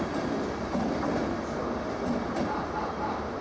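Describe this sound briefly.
Class 67 diesel locomotive's EMD two-stroke V12 engine running with a steady low drone as the train approaches and passes.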